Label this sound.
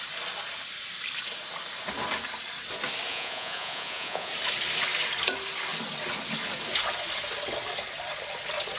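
water tap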